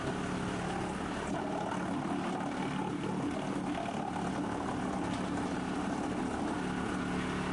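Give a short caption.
Large conveyor-fed wood chipper running steadily, a constant machine drone with a steady pitch, as logs ride the conveyor into its feed throat.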